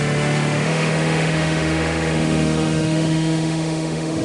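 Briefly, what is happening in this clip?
Honda walk-behind gasoline lawn mower running steadily while cutting grass, its engine pitch shifting slightly a few times.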